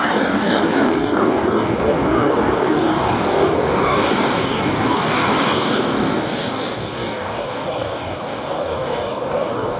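Saab JAS 39C Gripen fighter's single Volvo RM12 afterburning turbofan heard during a display pass: a continuous loud rushing jet noise, with a faint high whine over it around the middle. The noise eases somewhat in the second half and builds again near the end.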